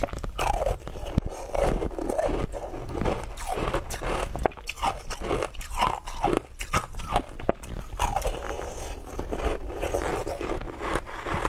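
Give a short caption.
Close-up crunching and chewing of pink shaved ice topped with passion fruit pulp: a dense run of crisp, irregular bites and crunches, continuing throughout.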